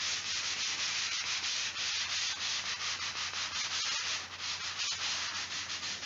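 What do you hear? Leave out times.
A tissue rubbed briskly by hand over glued paper on a book cover board, pressing the paper flat onto the board.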